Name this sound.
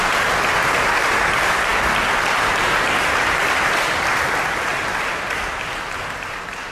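audience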